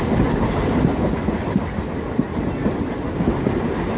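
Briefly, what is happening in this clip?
Heritage passenger train on the move, heard from a carriage window: steady running noise with the carriage wheels clicking over the rail joints.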